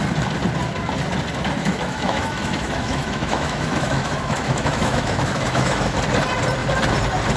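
Wooden horse-drawn wagon's spoked wheels rumbling and rattling steadily over cobblestones, with the horse's hooves clopping as it passes.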